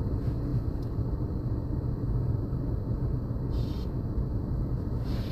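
Steady low background hum with a faint hiss in a pause between speakers, with one brief soft noise about three and a half seconds in.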